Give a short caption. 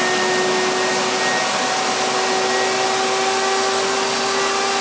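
Spindle motor of a PhlatPrinter MKII CNC machine running steadily at full speed, a constant whine over a rushing air noise.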